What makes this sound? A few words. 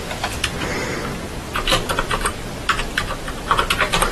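keyboard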